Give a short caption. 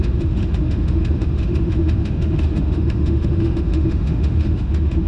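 Freight locomotive cab noise: a steady low rumble with a constant hum that does not change.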